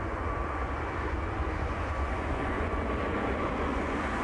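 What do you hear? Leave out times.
Four-engined Airbus A380 jetliner's engines at takeoff power as it climbs out overhead.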